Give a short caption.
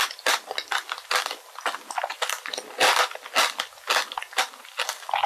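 The hard sugar shell of strawberry tanghulu cracking and crunching as it is bitten and chewed, close to the microphone.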